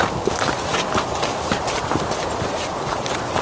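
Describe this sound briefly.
Footsteps of people and dogs walking on a dirt forest trail: irregular soft steps and sharp clicks over a steady background hiss.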